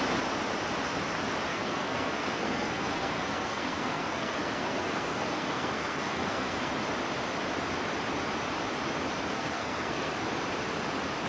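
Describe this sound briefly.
Steady rushing noise without a break.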